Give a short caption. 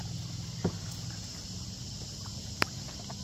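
Steady insect hiss over flooded woodland with a low hum beneath, broken by a couple of sharp taps.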